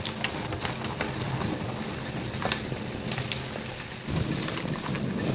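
A horse walking over a logged forest floor, its hooves thudding and scattered twigs and branches cracking underfoot.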